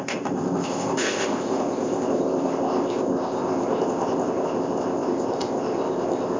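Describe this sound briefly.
Electrolux TimeSaver top-loading washing machine running a wash cycle: a steady churning water noise.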